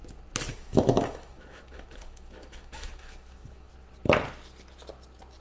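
Small cardboard trading-card boxes being handled on a tabletop: slid, picked up and set down, with a few sharp knocks and rustles, the clearest about half a second in and near the middle.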